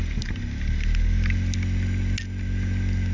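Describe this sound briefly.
Side-by-side UTV engine running at a steady low speed.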